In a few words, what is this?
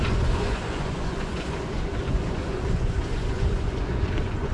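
wind noise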